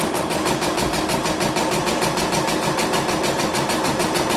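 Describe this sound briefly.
CNY E960 computerized embroidery machine stitching lettering: a rapid, even needle stroke with its motor running, the hoop carriage shifting the fabric under the needle.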